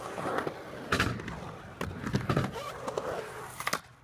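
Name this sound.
skateboard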